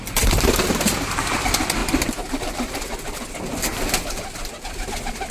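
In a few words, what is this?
pigeon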